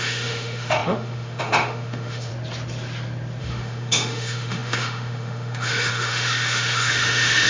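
Tiny electric ducted fans of a Blade Inductrix Switch hovercraft whining, getting much louder about five and a half seconds in as it speeds up, with a few sharp clicks and knocks earlier on.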